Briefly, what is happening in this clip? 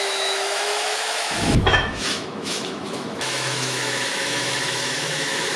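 A power tool running steadily.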